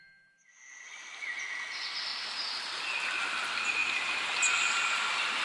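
Rushing water of a small waterfall and mountain stream fading in about half a second in and building to a steady hiss, with thin, steady high-pitched tones over it.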